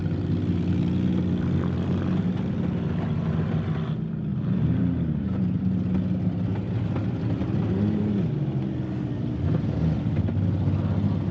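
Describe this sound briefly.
Many demolition derby cars' engines running together. Engines rev up and back down again and again as drivers throttle through the pile.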